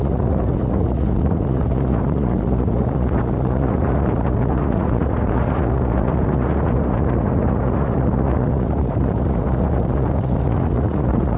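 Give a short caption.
Kawasaki Vulcan 900 V-twin motorcycle engine running steadily at an easy cruising pace, with wind rushing over the microphone.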